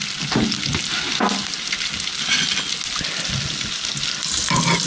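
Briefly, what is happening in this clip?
Eggs frying and sizzling in a skillet on a wood stove, with occasional knocks and scrapes of a metal utensil against the pan.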